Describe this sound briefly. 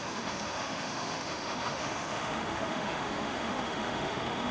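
Skyranger microlight's Rotax 912 four-cylinder boxer engine running at low power, propeller turning, with air rushing past the cockpit as the aircraft rolls along the runway.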